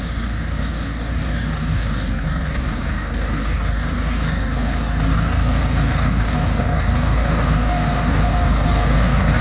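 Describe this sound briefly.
Ford farm tractor's diesel engine running steadily as it pulls a working Runshine round baler through straw, growing louder as it comes closer.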